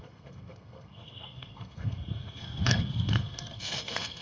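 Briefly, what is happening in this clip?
Labrador retriever panting as it runs close by.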